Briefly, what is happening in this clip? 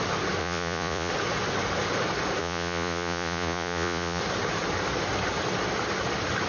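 Steady rushing of a small rocky forest stream and its cascade.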